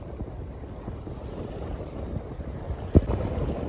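Wind buffeting the microphone over small waves washing onto a muddy shore, a steady rushing noise, with a single sharp thump about three seconds in.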